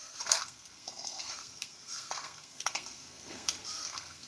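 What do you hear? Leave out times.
Peanuts sizzling in hot ghee in an aluminium kadhai, fried until they have split open, while a metal slotted spoon scoops them out, scraping and clinking against the pan.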